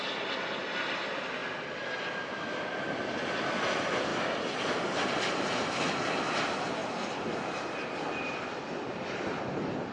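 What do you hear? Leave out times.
Jet airliner passing close: an Airbus A330-243F freighter's Rolls-Royce Trent 700 turbofans.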